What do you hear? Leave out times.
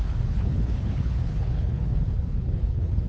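Clicks and knocks of an RV's exterior compartment latch and hookup fittings being handled, over a steady low rumble.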